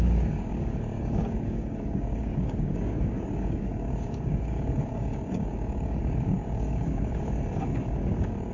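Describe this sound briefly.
Car engine running and the vehicle driving, heard from inside the cabin: a steady low rumble of engine and road noise with two heavier low swells.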